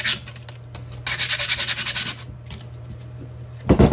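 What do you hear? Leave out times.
Hand sanding of a rusty steel receiver hitch with 60-grit sandpaper.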